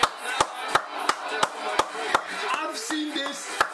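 Sharp hand claps in a steady run of about three a second, over a bed of voices.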